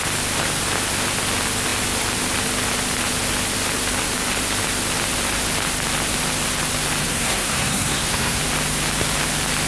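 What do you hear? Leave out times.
Steady hiss with a faint hum and scattered faint crackles: the background noise of an old film soundtrack between lines of narration.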